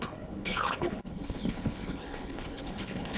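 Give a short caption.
Metal cooking utensils clinking and scraping around a kadai of fish curry: a spatula and a steel mug knocking against metal pots.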